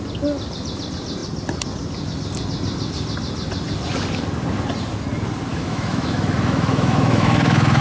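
A motor vehicle passing, its noise swelling over the last few seconds to a peak near the end and then easing off. Before it, a rapid high-pitched trill runs for about four seconds, with a sharp click about one and a half seconds in.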